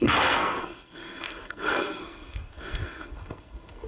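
A loud breathy rush of air near the start, fading within about half a second, then faint scattered splashes and sloshing of water close by.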